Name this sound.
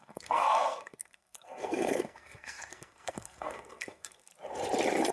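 noodle slurping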